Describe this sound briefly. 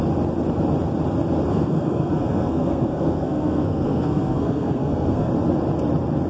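Steady drone of an airliner cabin in flight: jet engines and rushing air, heaviest in the low range.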